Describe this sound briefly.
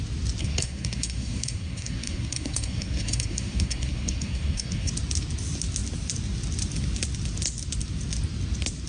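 Log campfire crackling: irregular sharp snaps over a low steady rumble.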